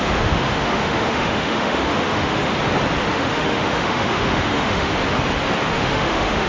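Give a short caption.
Whitewater rapids on a river rushing steadily, a continuous hiss of fast, churning water.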